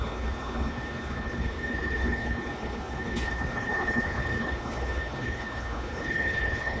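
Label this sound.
background hum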